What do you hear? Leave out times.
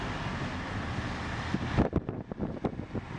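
Blizzard wind rushing over the microphone with the low, steady running of a nearby vehicle engine, over several shots that change abruptly.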